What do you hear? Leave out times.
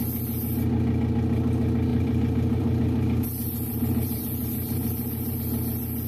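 Steady hum of a paint spray booth's exhaust fan.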